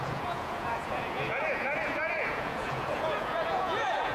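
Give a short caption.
Amateur football players shouting to each other across the pitch, with the knocks of the ball being kicked.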